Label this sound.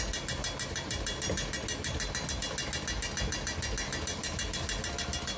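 stirring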